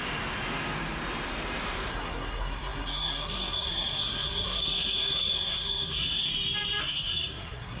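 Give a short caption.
Busy street traffic: engines running with a steady hum of road noise.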